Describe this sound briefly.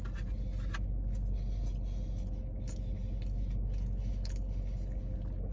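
A man chewing and biting fried chicken pizza, with a plastic fork scraping and clicking against the cardboard box now and then, over a steady low hum in the car cabin.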